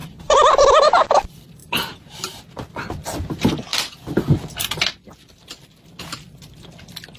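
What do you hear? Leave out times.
Close-miked eating sounds: chewing, lip-smacking and slurping of noodles and boiled egg, with many short clicks of chopsticks and mouths.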